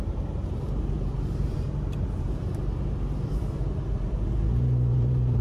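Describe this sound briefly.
Car driving on a wet road, heard from inside the cabin: a steady low rumble of engine and tyres.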